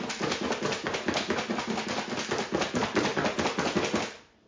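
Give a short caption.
Seasoned chicken backs thumping and rattling inside a lidded plastic bowl that is being shaken hard to coat them in seasoning: a dense, rapid clatter, broken by three brief pauses.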